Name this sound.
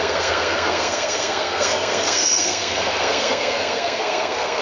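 train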